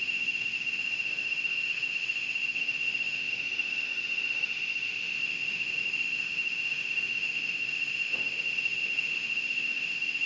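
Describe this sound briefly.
Steady shrill chorus of insects: one constant high-pitched tone throughout.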